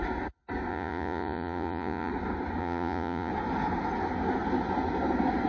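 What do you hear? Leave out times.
Freight train cars, covered hoppers and tank cars, rolling past close by.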